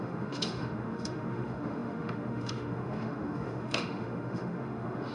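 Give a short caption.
A person chewing food, with a plastic spoon and fork clicking against a plastic meal tray.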